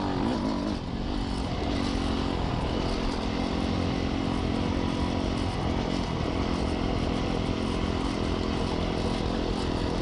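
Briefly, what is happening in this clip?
Yamaha YZ450FX's single-cylinder four-stroke dirt-bike engine running under way on a trail.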